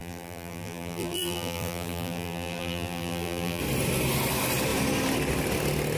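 Road vehicle noise: engine rumble and road noise that swell louder over the last few seconds, with a short sharp knock about a second in.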